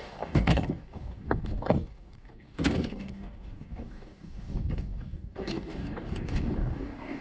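Wind on the microphone and several sharp knocks as a bow-mount trolling motor is pulled up and stowed on an aluminum fishing boat. About two-thirds of the way through, a steady hum abruptly takes over.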